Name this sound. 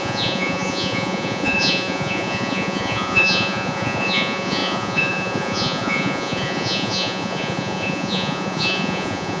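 wind chime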